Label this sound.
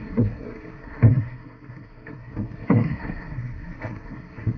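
kayak paddle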